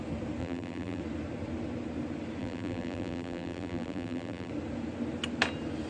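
Steady mechanical hum of a running electric machine, with a held low tone. Two sharp clicks close together near the end.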